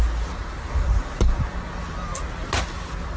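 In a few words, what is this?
knock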